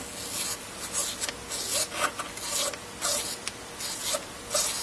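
Dirty volume control potentiometer of a NuTone IS305 intercom speaker being turned back and forth by hand: its wiper scrapes across the dirty wire-wound ring in short scratchy strokes, about two a second, sounding somewhat like a zipper moving back and forth. The scratching is the sign of dirt on the ring, which makes the control lose its connection.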